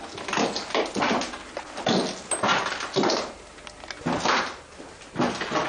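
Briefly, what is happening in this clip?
Footsteps indoors: about a dozen uneven, scuffing steps at an irregular pace.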